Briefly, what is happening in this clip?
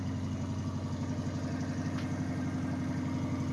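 Chevrolet C8 Corvette Stingray's 6.2-litre V8 cold-starting: a small click.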